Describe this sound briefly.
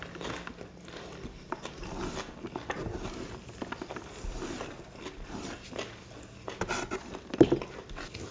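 Close-up eating sounds of two people chewing mouthfuls of rice and beef sambal eaten by hand, with many irregular wet clicks.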